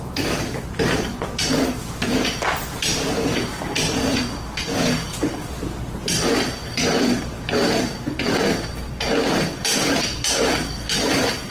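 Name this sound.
rolling pin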